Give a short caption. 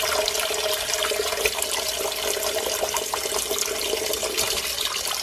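Tap water running and splashing into a nonstick pot of chicken feet as it fills at a kitchen sink, with a faint note that rises a little as the pot fills.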